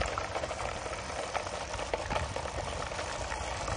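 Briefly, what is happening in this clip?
Tenspeed 9522-3 RC car's motor and gears running: a steady, noisy mechanical buzz whose loudness rises and falls slightly.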